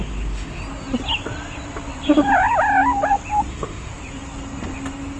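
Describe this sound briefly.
Hens calling.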